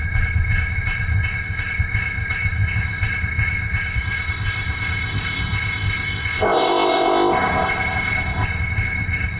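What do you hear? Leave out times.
Approaching Norfolk Southern diesel freight locomotives sounding the horn.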